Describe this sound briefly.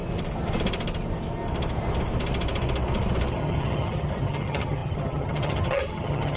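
Steady engine and road noise heard from inside the cab of a moving bus, with loose fittings jangling and rattling.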